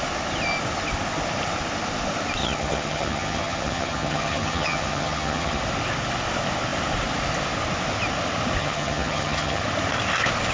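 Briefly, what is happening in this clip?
Steady rush of a fast, flooded river.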